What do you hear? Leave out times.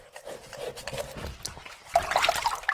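Wet splashing and dripping in irregular bursts, with small knocks and clicks, as mud-covered sneakers are handled.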